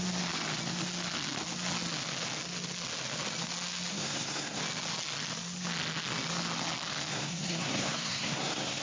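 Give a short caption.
String trimmer running steadily at cutting speed, its line crackling and chopping through dense tall grass and weeds, over a steady engine hum that wavers slightly.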